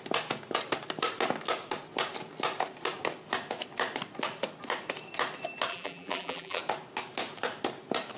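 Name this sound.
meat tenderizer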